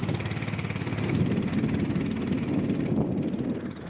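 Engine of a ketinting, a small long-tail motor canoe, running steadily under way, with a fast, even pulsing.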